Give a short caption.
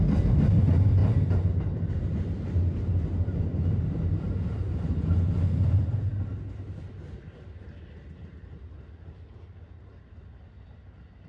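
Shore Line East push-pull passenger train's coaches rumbling past, wheels clicking over the rail joints.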